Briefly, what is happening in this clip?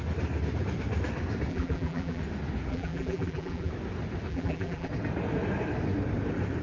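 Freight train passing at speed.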